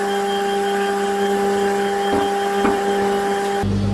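Steady electric hum with a few faint, soft handling sounds in the middle. Near the end its higher tones drop out and a deeper hum takes over.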